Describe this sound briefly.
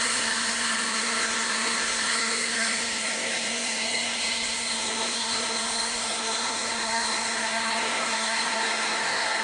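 The glow-fuel engine and rotor of a Kyosho Caliber 30 RC helicopter run at a steady high pitch in hover.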